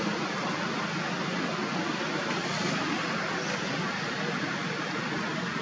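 Steady, even outdoor background hiss with no distinct events standing out.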